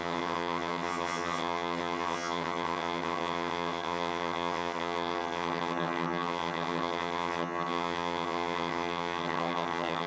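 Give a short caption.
KamAZ truck's diesel engine idling steadily.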